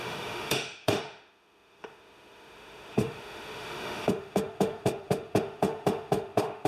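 Claw hammer tapping oak plywood plugs into bolt holes in a wooden vise jaw. There are two strikes about half a second in and a single tap a couple of seconds later, then a quick, even run of light taps, about four a second, in the second half.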